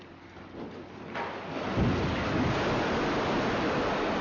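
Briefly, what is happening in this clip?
Concrete rubble falling down through a gutted high-rise under demolition: scattered clattering.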